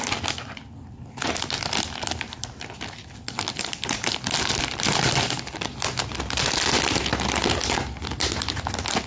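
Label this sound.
packaging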